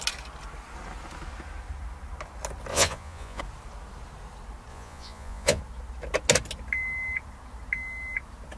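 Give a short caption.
2004 Honda Civic's 1.6-litre engine idling with a steady low rumble.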